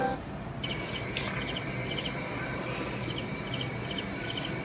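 Crickets chirping faintly in short trilled chirps, about two a second, heard through a TV speaker; the chirping stops shortly before the end.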